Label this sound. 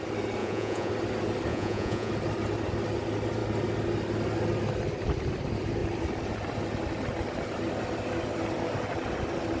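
tractor engine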